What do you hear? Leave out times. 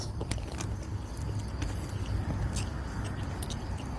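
Close-up chewing and mouth smacks of a person eating by hand, heard as irregular short clicks, over a steady trill of crickets and a low rumble.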